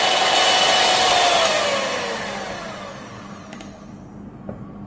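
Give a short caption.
White handheld electric mixer running, its beaters whipping a coffee and sugar mixture in a small glass, with a steady motor whine.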